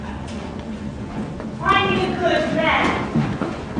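A person's voice making a wordless pitched vocal sound about two seconds in, lasting about a second and a half.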